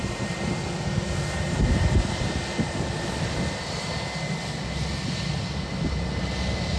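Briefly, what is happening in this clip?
Jet engines of an Airbus A321-200 airliner running as it rolls along the runway.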